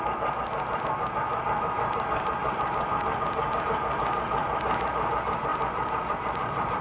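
Grizzly G0766 wood lathe running while a gouge cuts into the spinning wood blank: a steady cutting hiss over the motor's hum, with fine scattered ticks. The sound cuts off abruptly near the end.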